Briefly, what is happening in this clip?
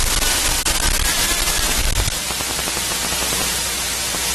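Loud, steady static hiss with a faint steady tone underneath and a few sharp crackling clicks, recorded by an Aomway DVR/video receiver from an analogue FPV link. The uploader reports this as a huge issue with the DVR.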